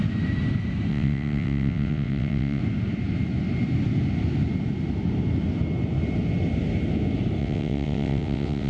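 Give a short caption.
Boeing 737 jet engines at takeoff power.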